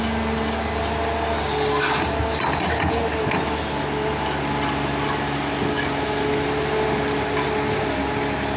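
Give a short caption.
Caterpillar 320D hydraulic excavator working: its diesel engine runs steadily under a hydraulic whine that shifts in pitch as the boom and bucket move.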